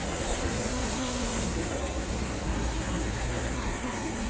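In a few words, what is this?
power wheelchair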